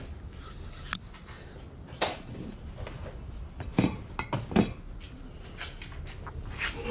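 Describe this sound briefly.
Glass dishes and glassware clinking and knocking against each other as pieces are handled and set down on a table: a scatter of sharp, separate clinks.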